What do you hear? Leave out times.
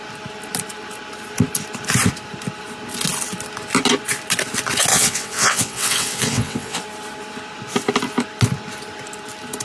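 Plastic shrink wrap being cut and peeled off an album, crinkling in short bursts, among the taps and knocks of hardcover album cases being handled and set down on a table.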